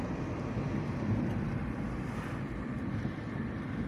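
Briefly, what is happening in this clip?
Fiat Palio Weekend driving at a steady pace, heard from inside the cabin: a steady low rumble of engine and tyre noise on the road.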